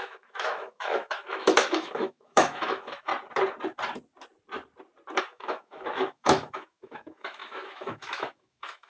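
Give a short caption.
A small yellow 5-inch latex balloon squeaking and rubbing under the fingers as it is squeezed, twisted and knotted, in many short irregular bursts.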